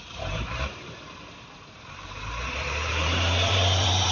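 Mitsubishi Fuso truck's diesel engine revving up and holding high revs with a high whine above it, as the truck strains to pull away on a steep climb. A short low rumble comes about half a second in.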